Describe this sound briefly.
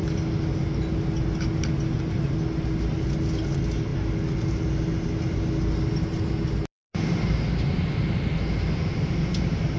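Steady cabin noise of a Boeing 777-300ER in flight: a loud even rumble of engines and airflow with a steady low hum.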